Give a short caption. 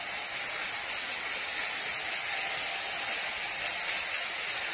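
Several battery-powered toy trains running together on plastic track: a steady mechanical whirring and rattling of small motors and gears, with a steady high hiss.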